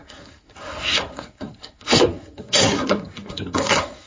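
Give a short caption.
Plastic knocks and scraping from a Hoover washing machine's drain-pump lint filter and its access flap being handled.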